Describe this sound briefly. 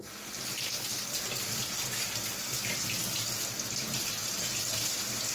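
A brief loud knock.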